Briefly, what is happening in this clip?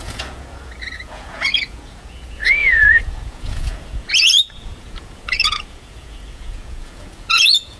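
Rainbow lorikeet calling.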